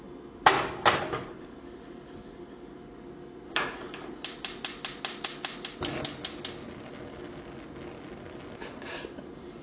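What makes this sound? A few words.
tap water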